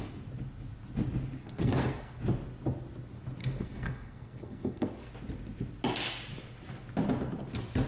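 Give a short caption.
Hand screwdriver working screws out of a plastic gel blaster, with scattered irregular clicks and knocks as the tool and hands handle the blaster on the table.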